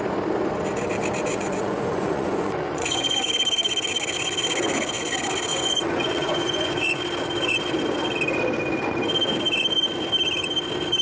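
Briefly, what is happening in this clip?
Metal lathe cutting a gear blank with a carbide insert tool: a steady rasping cutting noise with the machine running.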